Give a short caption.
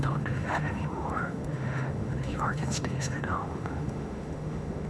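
A person whispering in short phrases, with a faint steady low hum behind.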